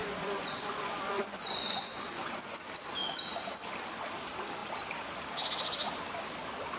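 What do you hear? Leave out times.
Woodland birds singing in short bursts of quick, high notes several times, over a steady quiet background hiss.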